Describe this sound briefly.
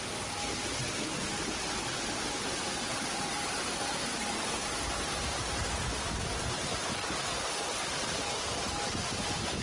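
Hybrid magur catfish crowded in a tank, thrashing and splashing at the surface as they feed: a steady rain-like hiss of churning water.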